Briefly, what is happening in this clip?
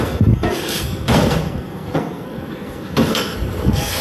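Household knocks and clatters.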